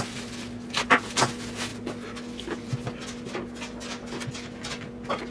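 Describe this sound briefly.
Handling noise from a plastic bag being crinkled and rustled.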